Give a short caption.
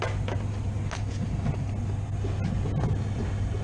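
Oxy-fuel gas torch burning a soft yellow fuel-only flame over a steady hum from the booth's fume extraction, with a few light clicks.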